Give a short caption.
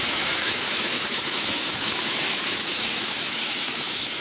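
N gauge model train, a 10-car Odakyu 30000 EXE, running past on curved track: a steady high-pitched hissing rush of wheels on rail and motor.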